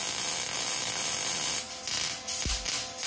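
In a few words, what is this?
MIG welder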